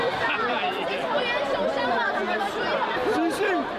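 Crowd chatter: many people talking at once, their voices overlapping.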